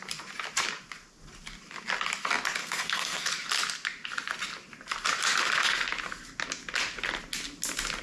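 Clear plastic packaging bag crinkling and rustling in irregular bursts as a small part is unwrapped and handled.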